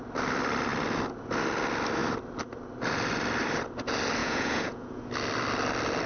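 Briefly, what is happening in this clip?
Drill press running with a large Forstner bit, plunged again and again into a board to clear waste down to the depth stop.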